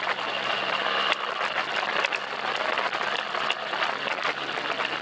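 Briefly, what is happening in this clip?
BMW R1200GS boxer-twin motorcycle engine running at a steady pitch under a dense rushing noise, with scattered sharp clicks and rattles.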